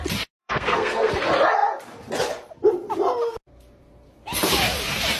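Dog vocalising in short barks and yips over scuffling noise, cut off suddenly about two-thirds of the way through, then about a second of loud rushing noise.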